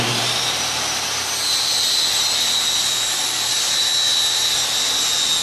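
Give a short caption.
A corded handheld power tool cutting through sheet aluminum.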